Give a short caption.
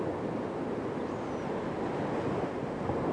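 Small sea waves breaking and washing up on a sandy shore, with wind blowing.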